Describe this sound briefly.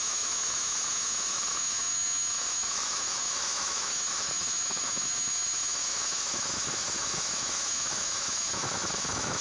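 Electric angle grinder (MODERN brand) running with a steady high whine, a flat metal ring held against its disc.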